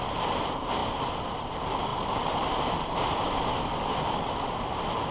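A severe windstorm buffeting a class A motorhome, heard from inside as a loud, steady rushing noise.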